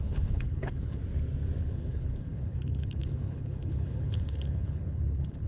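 A steady low rumble throughout, with faint scattered clicks and rustles of a hook being worked out of a caught whiting's mouth by hand.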